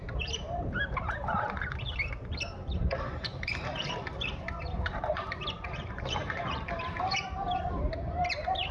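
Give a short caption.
Budgerigars chirping and chattering in a busy run of short calls.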